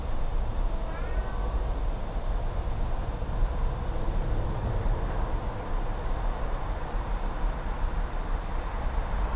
Dorridge, West Midlands, UK - Garden 17
3 minute recording of my back garden recorded on a Yamaha Pocketrak
Solihull, UK, 13 August 2013, 19:00